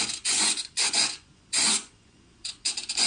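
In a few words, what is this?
servo motor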